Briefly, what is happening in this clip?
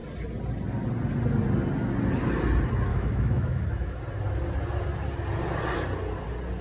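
Steady low rumble of road traffic.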